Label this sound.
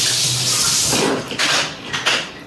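spoon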